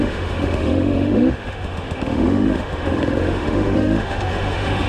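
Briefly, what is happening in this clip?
KTM 300 XC-W TPI fuel-injected two-stroke dirt bike engine under way on a rough trail. Its pitch climbs and falls repeatedly with the throttle, with several brief drops where the throttle is closed.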